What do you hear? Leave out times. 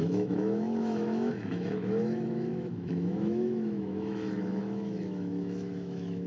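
Big-block Ford V8 in an OBS Ford mud truck revving hard as it bogs through a mud pit.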